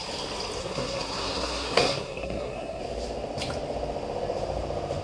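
Water running from a kitchen tap into a steel tumbler, a steady rush with one sharp knock about one and a half seconds in.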